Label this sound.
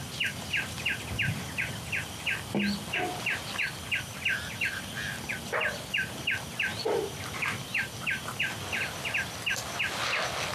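pouring water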